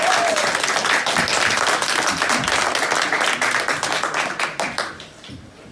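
Audience applauding, the claps thinning out and dying away about five seconds in.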